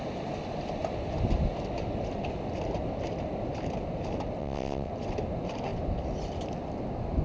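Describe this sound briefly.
Shallow ocean surf washing in and out, a steady rushing noise, with a few faint clicks over it.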